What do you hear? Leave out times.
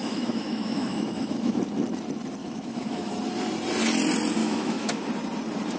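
Steady engine and road noise heard from inside a moving car.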